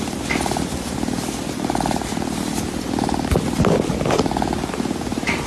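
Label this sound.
cat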